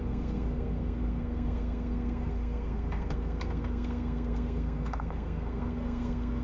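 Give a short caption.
A steady machine hum with a deep rumble runs throughout. Over it come a few sharp plastic clicks as the winch's plastic control box is handled: its cap lifted and a fitting pressed in.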